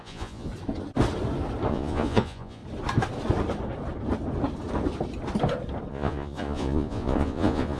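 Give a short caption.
Irregular metal clanks, knocks and scraping of steel parts as a garden-tractor tiller's hitch brackets are worked into the mount by hand.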